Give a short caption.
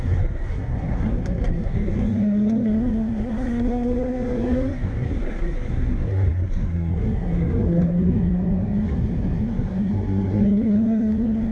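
A 1995 BMW M3's straight-six engine pulling hard under load, heard from inside the car's cabin on track.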